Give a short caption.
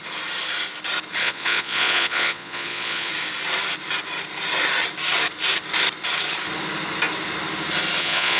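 Wood lathe spinning a spindle blank as a turning tool cuts into it, the shavings hissing off in many short strokes.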